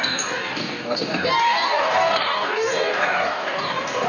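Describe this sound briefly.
Basketball game noise in a large gym: the ball bouncing, sneakers giving short high squeaks on the hardwood court, and crowd and players shouting over one another.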